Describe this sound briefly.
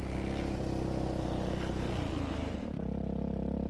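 Yamaha Raptor 700R quad's single-cylinder four-stroke engine running under load on a rough dirt trail, the engine note rising and falling with the throttle, with knocks and rattles from the bumps.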